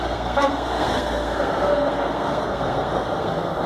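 Volvo FH12 420 truck approaching with its engine running and tyre noise. A brief horn toot sounds about half a second in.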